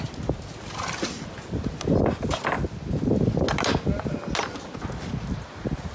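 Horses and ponies moving about a straw-bedded pen, with hoof clops and irregular knocks, several sharp ones between about one and a half and four and a half seconds in.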